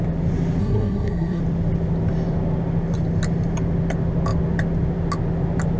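HGV diesel engine idling steadily, heard from inside the stationary lorry's cab. From about three seconds in there is a string of sharp ticks, about two a second.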